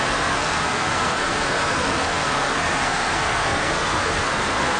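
Inside the cabin of a 1984 Porsche 911 track car at speed: its air-cooled flat-six and the road and wind noise blend into a loud, steady rushing hiss. A faint whine sits within it and dips slightly in pitch near the end.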